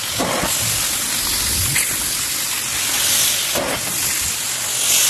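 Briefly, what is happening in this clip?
Upholstery extraction tool on a hose: the extractor's vacuum hisses steadily as it pulls air and water through the tool's head.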